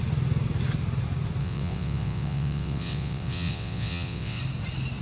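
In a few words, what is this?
vehicle engine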